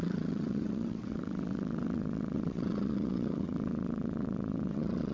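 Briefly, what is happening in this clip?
Tabby cat purring contentedly as its head is stroked.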